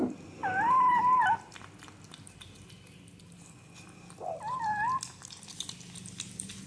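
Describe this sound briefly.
Kittens meowing in short, high, wavering calls, about a dozen spread apart.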